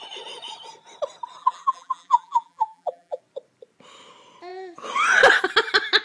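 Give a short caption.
High-pitched laughter.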